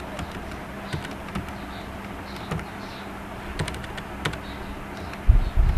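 Computer keyboard being typed on: scattered, irregular key clicks over a steady low hum. Near the end a louder low thumping rumble.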